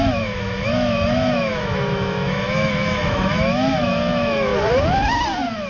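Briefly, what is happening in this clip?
FPV racing quadcopter's brushless motors whining as they are heard from the onboard camera, the pitch rising and falling with each throttle change.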